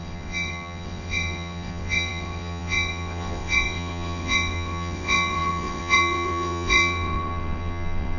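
A Metro-North commuter train pulls in, its bell ringing about ten times at an even beat of a little more than one strike a second, then stopping near the end. Under the bell runs the low rumble of the train rolling into the station.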